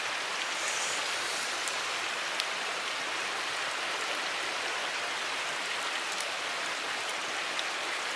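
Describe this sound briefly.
Wood campfire crackling, with scattered sharp pops over a steady hiss.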